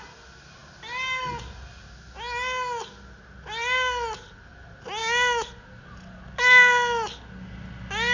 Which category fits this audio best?
Soundscapes > Nature